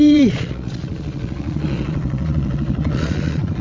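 A short spoken exclamation, then a steady low hum of a small engine running in the background.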